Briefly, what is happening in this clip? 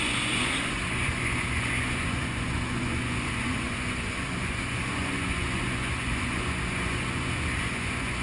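Jet ski engine running under way across open water, its pitch rising and falling with the throttle, over the rush of water under the hull.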